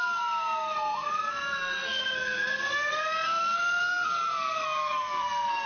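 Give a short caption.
Several emergency-vehicle sirens wailing together, their pitches rising and falling out of step with one another.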